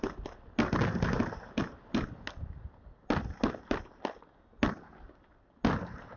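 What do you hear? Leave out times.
Fireworks show.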